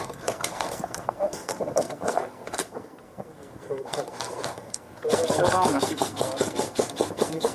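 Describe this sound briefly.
Airsoft electric guns firing.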